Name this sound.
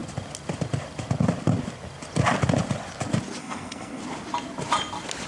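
horse hooves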